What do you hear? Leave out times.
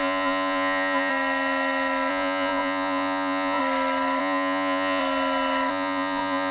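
Model airplane's motor and propeller running at a constant high speed, a steady whining tone heard from a camera mounted on the plane.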